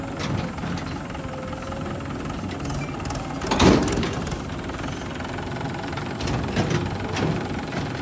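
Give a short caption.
Mahindra 575 DI tractor's four-cylinder diesel engine running steadily. Several sharp knocks sound over it.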